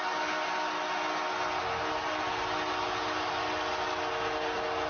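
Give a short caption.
Arena goal horn sounding continuously, a steady multi-tone blast signalling a home-team goal, over a loud, sustained crowd cheer.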